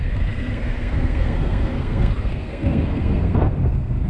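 Wind rushing over the microphone while a mountain bike rolls over a rocky dirt road, with steady tyre noise from the loose stones.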